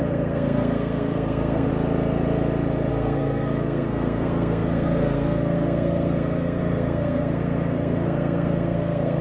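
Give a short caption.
15.5 hp Briggs & Stratton engine of a riding lawn mower running steadily at speed.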